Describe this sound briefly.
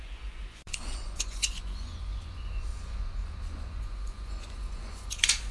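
Light clicks and taps from a paint marker and small wooden blocks handled on a workbench.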